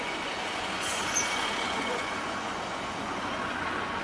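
Peppercorn A1 Pacific steam locomotive 60163 Tornado moving slowly, heard from a distance as a steady hiss of steam over a low rumble.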